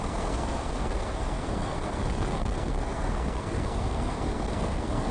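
Honda CB500X motorcycle riding at highway speed: a steady rush of wind over the microphone, with the parallel-twin engine and tyre noise underneath.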